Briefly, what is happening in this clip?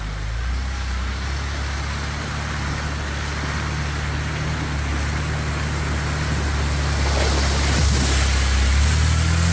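A Toyota 105 Series LandCruiser drives slowly through a shallow creek crossing. Its engine hum grows steadily louder as it approaches and passes close by.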